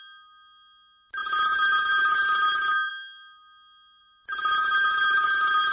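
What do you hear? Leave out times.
iPhone ringtone sounding like a ringing telephone bell, repeating as an incoming call.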